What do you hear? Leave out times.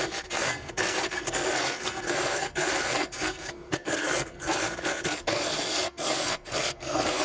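Hollowing tool cutting inside an Ashe juniper vase spinning on a wood lathe: a continuous rasping scrape of wood, broken by many brief gaps as the tool bites and eases off, over a steady low tone.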